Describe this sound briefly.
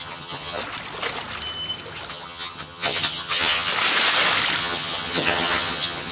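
Kayak paddle dipping and splashing in river water as a sea kayak is paddled slowly, with water sloshing around the hull and a few sharp knocks.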